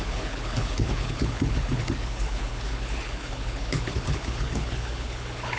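Typing on a slim computer keyboard: two short runs of key taps, the first about half a second in and the second around three and a half seconds in, over a steady low background rumble.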